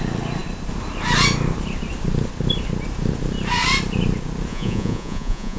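A kitten purring close to the microphone, a steady low pulsing rumble, with a short chirp-like sound twice, about a second in and again about three and a half seconds in.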